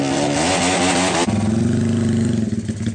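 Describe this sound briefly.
Honda Tiger single-cylinder four-stroke drag-bike engine, bored up to 300cc and fitted with an open pipe, revved up and down in quick blips.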